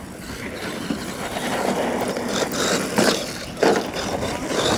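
Radio-controlled monster truck driving across a dirt track, its motor and tyres running on the dirt, with a few sharp knocks about two and a half and three and a half seconds in as the truck bounces.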